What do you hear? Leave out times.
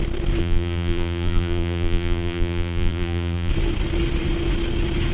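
Cabin noise inside a Boeing 787-8 Dreamliner airliner taxiing with its jet engines at idle: a steady rumble with a constant mid-pitched hum over it.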